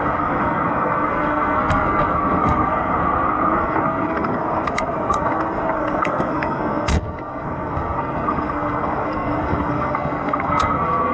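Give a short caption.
Fat-tire electric bike riding along a trail.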